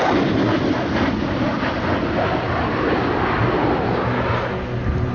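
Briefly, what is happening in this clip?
Dassault Rafale fighter jet flying past.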